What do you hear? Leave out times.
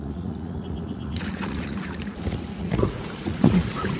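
A steady low hum in a fishing boat on the water.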